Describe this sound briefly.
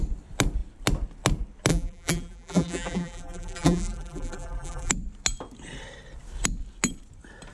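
Club hammer striking a steel bolster chisel to cut a concrete block.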